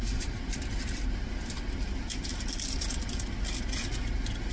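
Steady low rumble inside a car, with a few light crinkles of a plastic bag being handled.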